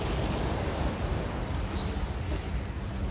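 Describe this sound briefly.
Wind buffeting the microphone with a low rumble, over the wash of sea waves.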